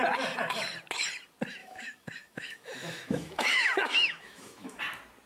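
A person coughing and making short wordless vocal sounds, in uneven spurts, loudest near the start and again a little past the middle.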